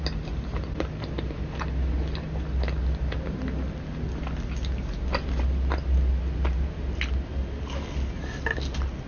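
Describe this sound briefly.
Close-up chewing and biting of a slice of chocolate-topped cream cake.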